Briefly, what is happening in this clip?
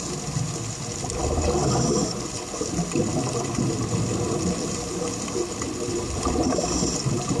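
Scuba diver breathing through a regulator underwater.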